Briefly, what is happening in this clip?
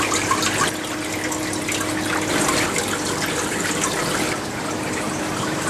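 Water running and trickling through a hydroponic growing system, a continuous splashing flow over a low steady hum.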